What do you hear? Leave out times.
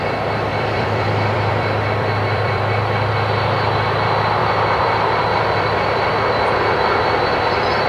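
Loaded coal train approaching, led by EMD SD70MAC diesel-electric locomotives: a steady low engine drone with a whine, growing louder as the units near.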